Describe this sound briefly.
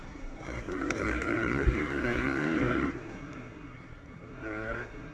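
Motocross bike engine heard from the onboard camera, revving hard in repeated bursts and dropping back between them as the throttle opens and closes around the track. A few sharp knocks come through as well.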